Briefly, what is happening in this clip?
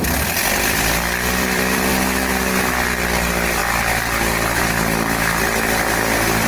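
Piper Cherokee 180's four-cylinder Lycoming O-360 engine starting: the starter cranks briefly with a rapid clatter.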